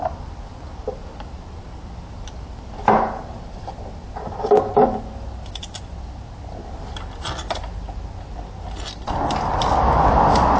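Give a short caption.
Metal hand tools clinking and knocking against engine parts as a long socket extension and ratchet are worked: a few scattered knocks.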